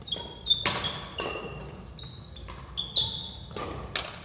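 Badminton doubles rally: rackets striking the shuttlecock in sharp cracks roughly a second apart, the loudest about a second in and near the end. Court shoes squeak on the wooden floor between the shots.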